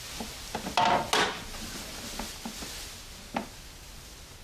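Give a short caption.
Hand tools clicking and clinking against metal engine parts as a wrench is worked in the engine bay.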